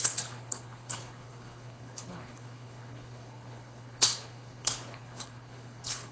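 Close-up wet mouth sounds of eating saucy boiled shrimp: scattered short lip smacks and sucking, with sauce licked off the shrimp and fingers. A steady low electrical hum runs underneath.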